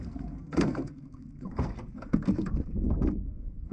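Knocks and scraping of gear against a small fishing boat: a few sharp knocks with rubbing noises between.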